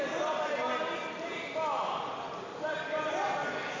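Several voices calling out and talking over one another, echoing in a large sports hall.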